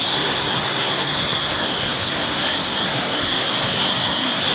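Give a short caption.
Steady forest ambience: a continuous high-pitched insect drone over an even hiss.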